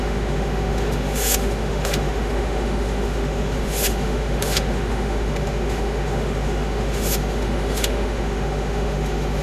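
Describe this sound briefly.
Magic: The Gathering trading cards being slid and flicked one at a time from the front to the back of a small stack in the hand.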